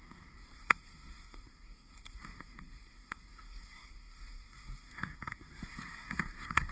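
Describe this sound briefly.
Skis moving through deep powder snow, with scattered sharp clicks and knocks and a brief rush of sliding snow late on.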